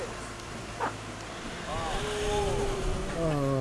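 A man's drawn-out groan of pain after a bike crash, held and then sliding down in pitch near the end, without words; a short sharp knock about a second in.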